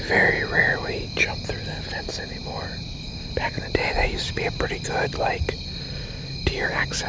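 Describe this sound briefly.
A man whispering in short bursts over a steady insect chorus, the insects trilling at a constant high pitch.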